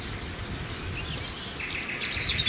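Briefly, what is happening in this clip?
Several small songbirds chirping and twittering, with many short calls and trills overlapping, over a low rumble that comes and goes.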